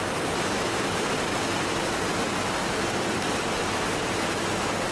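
A steady, even hiss of background noise with no distinct events in it.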